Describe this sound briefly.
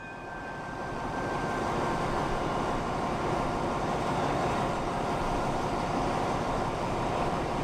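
Alsthom diesel-electric locomotive running loudly at a platform.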